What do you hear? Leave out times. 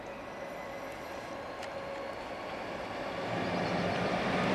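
A PKP Intercity Pendolino high-speed electric train approaches, passes close by and fades away.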